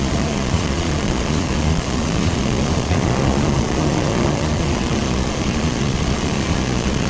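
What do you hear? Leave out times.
Steady loud rush of turbulent water churning in a concrete pit, under a low machinery rumble with a faint steady hum.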